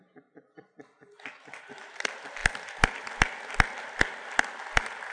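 Audience applause in a convention hall: a few scattered claps, then it swells into full applause about one and a half seconds in. From about two seconds in, loud single claps come evenly, about two and a half a second, over the crowd's clapping.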